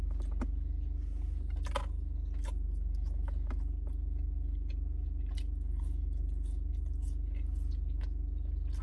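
Close-up eating sounds: garlic fries being bitten and chewed, with scattered short crunches and mouth clicks. The small plastic ranch cup is handled and its lid peeled at the start. All of it sits over a steady low hum.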